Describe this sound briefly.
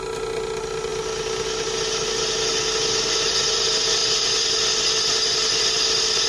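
Benchtop drill press running, its step bit cutting holes in a steel plate with a steady motor hum and a high cutting whine.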